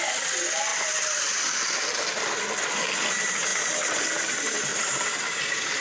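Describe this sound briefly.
Battery-powered Thomas & Friends toy trains running on plastic track: a steady whirr with fast clicking from their small motors and gears.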